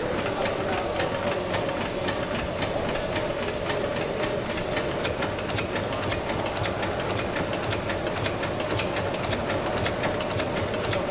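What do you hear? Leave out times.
1904 Sulzer tandem-compound steam engine running steadily.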